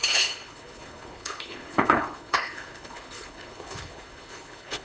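Chopsticks and dishes clinking and knocking against ceramic bowls and plates: a scattering of separate sharp clinks, the loudest about two seconds in.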